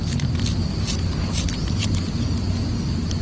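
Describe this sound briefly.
Knife blade scraping and picking the soil off the stem base of a freshly picked wild Amanita mushroom held in the fingers: a run of faint, irregular small scrapes and ticks, over a steady thin high tone and a low rumble.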